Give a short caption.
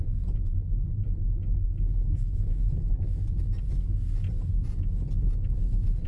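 Car driving slowly on a gravel dirt road, heard from inside the cabin: a steady low rumble of engine and tyres.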